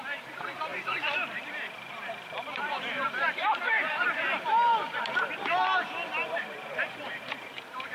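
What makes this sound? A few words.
voices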